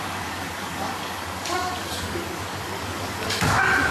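A kendo strike about three and a half seconds in: one sudden loud crack of a bamboo shinai on armour with a stamping step on the wooden dojo floor. Before it, low hall noise with faint voices.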